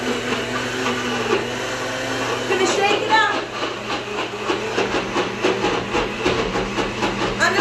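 Ninja personal blender motor running steadily for about three seconds, grinding coconut flakes in melted coconut oil, then stopping.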